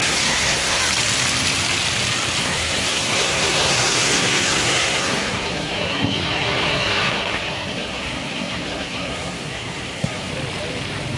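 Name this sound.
fountain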